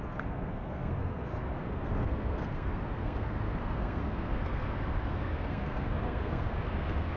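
Wind buffeting the microphone, a steady rumbling rush with the most weight at the bottom. It cuts off suddenly near the end, leaving a quieter background with a few footsteps on the gravel track.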